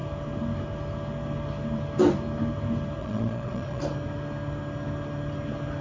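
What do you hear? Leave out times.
Steady electrical hum with a few soft clicks.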